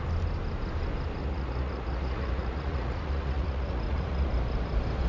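Steady low rumble of road traffic on an elevated highway, with no distinct events.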